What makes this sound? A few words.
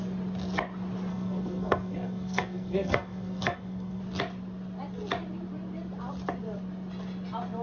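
knife chopping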